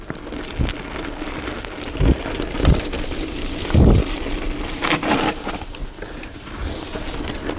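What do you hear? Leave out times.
Mountain bike riding fast down a dirt and gravel trail, heard from a handlebar-mounted camera: a continuous rush of tyre noise and wind, with frequent sharp knocks and rattles as the bike hits bumps.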